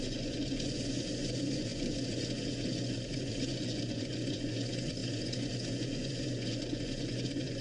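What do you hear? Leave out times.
IMCA Sport Modified race car's GM 602 crate small-block V8 running steadily at a low, even engine speed, heard on board, with no hard revving.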